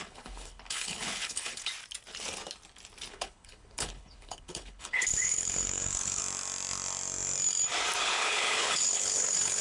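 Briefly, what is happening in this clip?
Electric demolition hammer with a chisel bit breaking out brickwork and render.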